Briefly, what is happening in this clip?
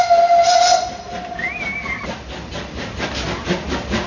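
Krauss steam tram locomotive FP 4 "Rimini" running along the track, its wheels and steam making a steady, fast, regular clatter with a hiss.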